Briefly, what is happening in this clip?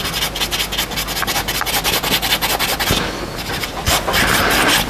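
A hand nail file rubbing back and forth over a gel nail in quick, dense strokes.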